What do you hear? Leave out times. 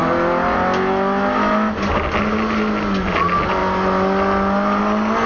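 BMW M3 E30 Group A rally car's four-cylinder engine at full effort, heard from inside the cabin, its revs climbing and falling over and over.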